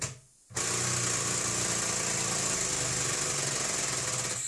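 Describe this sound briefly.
3D-printed opposed-piston compressed-air engine: a few sharp clicks as it is flicked over by hand.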